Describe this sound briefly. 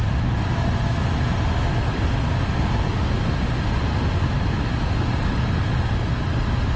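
Honda 400X motorcycle's parallel-twin engine running steadily under way, with a steady low rumble of wind and road noise.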